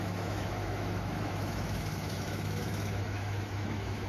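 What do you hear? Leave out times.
A machine running steadily with a low drone, amid workshop noise.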